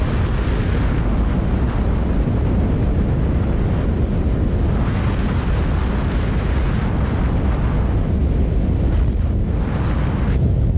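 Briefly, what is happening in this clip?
Wind buffeting the microphone of a motorcycle-mounted camera at highway speed, about 105 km/h, over a steady low rumble from the bike and road.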